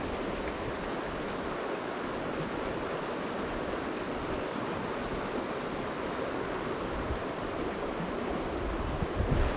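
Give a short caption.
Shallow river running over stony riffles: a steady rush of water.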